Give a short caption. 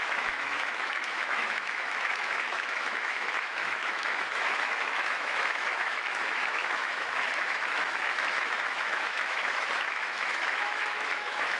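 Audience applauding, a dense, even clapping that goes on without a break.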